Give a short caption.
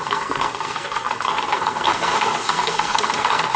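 Castle Products Model B toy horizontal steam engine from around 1955 running slowly under steam, a rapid rattling tick over a steady hiss. It runs slow, which the owner puts down to lack of steam pressure from a loose safety valve venting steam.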